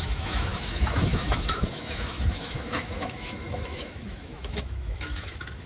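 Steak flaming in a pan over the fire: a loud, steady hiss and sizzle with a low rumble under it, thinning out about five seconds in as the flames die down.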